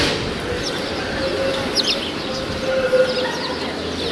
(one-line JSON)
{"title": "Gottfried-Keller-Strasse, Zürich, Switzerland - Park Stadelhofen", "date": "2020-03-23 12:39:00", "description": "Recorded in ambisonic B Format on a Twirling 720 Lite mic and Samsung S9 android smartphone, downmixed into binaural", "latitude": "47.37", "longitude": "8.55", "altitude": "413", "timezone": "Europe/Zurich"}